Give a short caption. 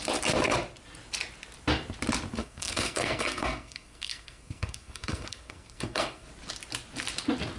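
Packing tape on a cardboard shipping box being slit, torn and peeled back while the staples are pried out.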